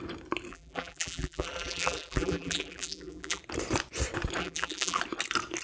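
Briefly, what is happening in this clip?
Close-miked chewing and crunching of grilled sea bream, with irregular crackles and clicks as the fish is picked apart by hand and chopsticks.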